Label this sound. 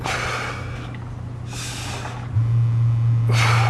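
breathing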